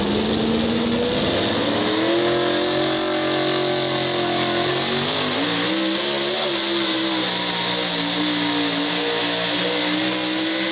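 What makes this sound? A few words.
truck engine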